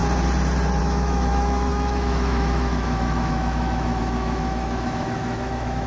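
Massey Ferguson 375's Perkins four-cylinder diesel engine running steadily under load as the tractor drags a rear blade through loose soil.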